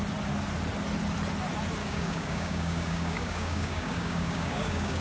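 Fast-flowing floodwater rushing across a road in a loud, steady wash of noise, with a steady low hum underneath.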